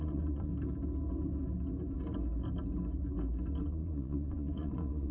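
Running gear of the steam locomotive Spreewald rolling along the track, heard from close beside the driving wheels: a loud, steady rumble with many small irregular clicks and knocks.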